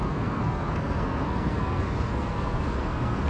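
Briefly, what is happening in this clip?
Motorcycle engine running at a steady cruising speed on the road, with continuous wind rush over the microphone.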